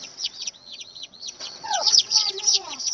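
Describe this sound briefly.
Turkey poults peeping, a rapid run of short high-pitched arched chirps, stressed as they are handled and taken from the hen.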